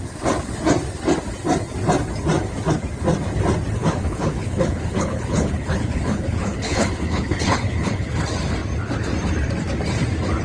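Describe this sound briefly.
Gr 880-051 steam tank locomotive pulling away with a passenger train.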